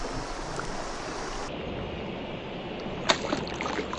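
A smallmouth bass released back into the river with a short sharp splash about three seconds in, over a steady hiss of outdoor noise.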